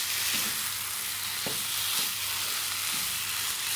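Mutton liver fry sizzling in a nonstick frying pan as a wooden spatula stirs it, with a few soft knocks and scrapes of the spatula against the pan. The fry is done and ready to serve.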